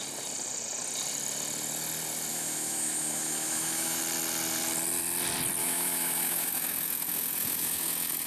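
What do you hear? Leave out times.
Homemade aerosled's propeller and motor pushing the sled across ice.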